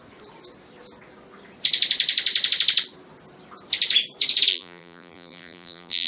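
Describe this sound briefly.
Ciblek gunung, a mountain prinia, singing.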